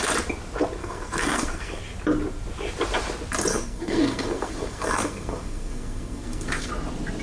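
A wine taster sipping red wine and working it in the mouth: a series of faint slurps and wet mouth sounds as air is drawn through the wine. A light knock about two seconds in as the glass is set down on the table.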